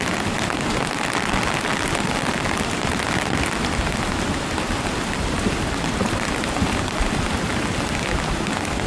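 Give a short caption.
Steady rain falling on a wet road and forest foliage, with many sharp individual drops ticking through the hiss.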